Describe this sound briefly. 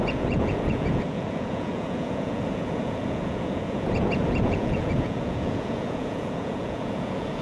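Surf breaking in a steady wash.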